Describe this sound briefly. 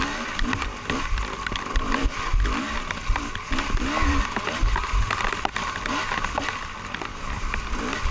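Off-road dirt bike engine revving up and down again and again as the throttle is worked along a rough trail, with knocks and rattles from bumps and heavy low rumble on the microphone.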